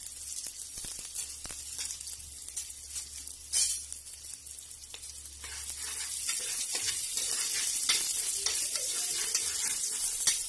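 Chopped ginger, garlic and curry leaves sizzling in hot ghee with mustard seeds and cumin in the bottom of an aluminium pressure cooker, with scattered crackles and one sharp pop about four seconds in. From about six seconds in a metal spoon stirs the tempering and the sizzle grows louder.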